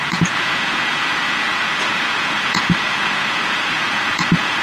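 Computer mouse clicked three times, each a sharp press click followed by a softer release click, over faint steady hiss.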